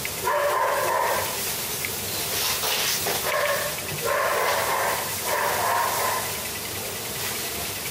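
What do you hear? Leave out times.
A dog barking several times in short bursts.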